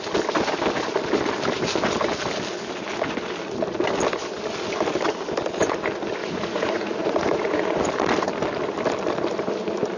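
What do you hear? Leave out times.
Downhill mountain bike ridden fast over a rough dirt and gravel trail, heard up close: a steady rattling crunch of tyres on loose ground, with many sharp knocks as the bike hits bumps and stones.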